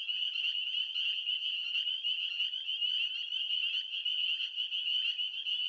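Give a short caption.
Dense spring breeding chorus of frogs: many high-pitched calls overlapping into one steady, loud, noisy din.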